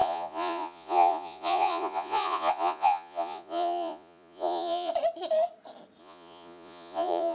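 Baby laughing in repeated bursts of high-pitched laughter, with short pauses between them.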